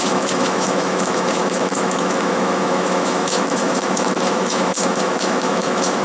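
Rabbit chewing a strawberry: a string of faint, irregular wet clicks from its teeth, with one sharper click about four and a half seconds in, over a steady faint hum.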